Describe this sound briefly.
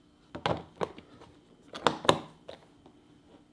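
Kitchen preparation sounds: a string of knocks, clicks and clatter from handling containers and utensils.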